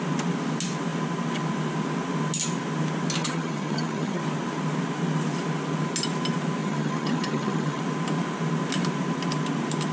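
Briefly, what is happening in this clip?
Scattered light metallic clicks and taps as a new brake line and its fitting are handled at the front brake caliper, over a steady mechanical hum with a thin, steady whine.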